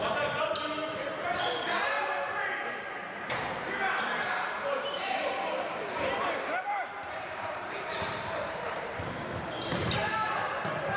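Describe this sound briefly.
Basketball dribbling and bouncing on a hardwood gym floor during play, with indistinct shouts and talk from players and spectators echoing around a large hall.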